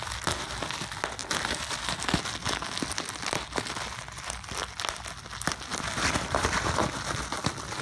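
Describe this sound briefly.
Plastic bubble wrap crinkling as it is handled and pulled off a package.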